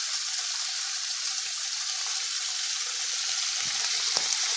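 Diced chicken with onion and garlic sizzling in olive oil in a frying pan, a steady high hiss. A couple of faint knocks sound near the end.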